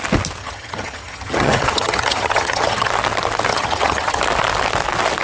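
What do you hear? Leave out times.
Steady rain, its drops pattering on tent fabric close by.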